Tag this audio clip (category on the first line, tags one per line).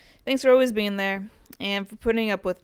Speech > Solo speech
CasualVoice
EverydayLove
HappyMothersDay
MothersDay
ThanksMom
VoiceOver